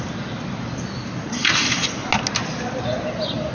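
A short swish, then about half a second later a single sharp snap, the loudest sound, followed by a couple of tiny clicks, over faint outdoor background.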